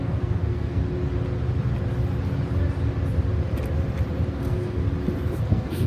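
Car ferry's engines running with a steady low rumble and a few held hum tones, heard on the enclosed car deck. A few light clicks come near the end.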